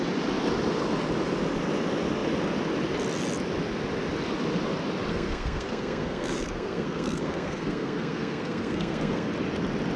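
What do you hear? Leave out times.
Small waves washing over a rock shelf with wind on the microphone, a steady rushing noise.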